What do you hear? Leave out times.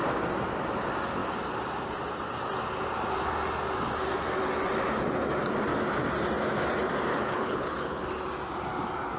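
Motorway traffic.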